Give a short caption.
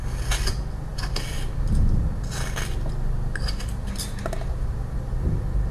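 Whittling knife slicing shavings from a jelutong block: a run of short, irregular cuts and scrapes.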